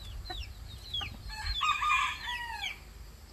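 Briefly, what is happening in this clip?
Chicks peeping in quick high chirps, with a hen making soft clucking calls.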